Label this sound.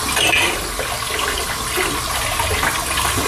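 water tap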